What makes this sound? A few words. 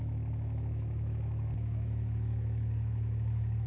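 boat engine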